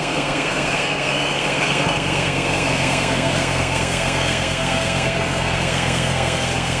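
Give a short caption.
Diesel engine of a CAT wheel loader running a front-mounted snowblower, its pitch rising and falling repeatedly as it works the blower through a snowbank.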